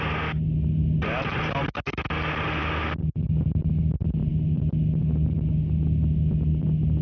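Cessna 152's Lycoming O-235 four-cylinder engine and propeller droning steadily in cruise. For about the first three seconds a loud hiss of radio static lies over the drone, breaking off briefly just after the start and then stopping abruptly.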